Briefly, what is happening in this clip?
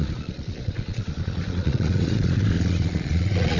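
Motorcycle engine running at low speed as the bike rolls slowly, heard from the rider's seat.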